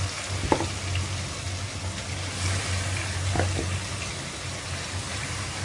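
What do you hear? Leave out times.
Marinated chicken pieces sizzling as they hit hot oil in a kadhai, a steady frying hiss with a few sharp clicks of the spatula against the pan as the pieces are pushed in.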